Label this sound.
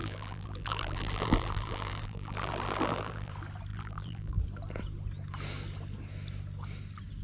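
wading water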